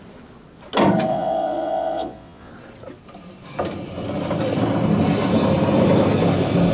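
A click, then a small electric motor whirs steadily for about a second and stops. A few seconds later a longer rustling, scraping noise swells and slowly fades.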